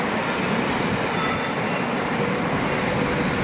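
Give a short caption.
A train moving through the station, its wheels giving short high squeals on the track over a steady running rumble, with scattered clicks from the wheels over the rails.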